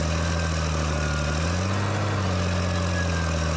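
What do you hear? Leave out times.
Volvo EC220E excavator's diesel engine running at steady working throttle.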